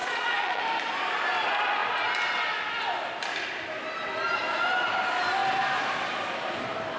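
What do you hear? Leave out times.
Spectators and players shouting and calling during an ice hockey game, many voices overlapping, with scattered knocks and slams of sticks, puck and bodies against the boards.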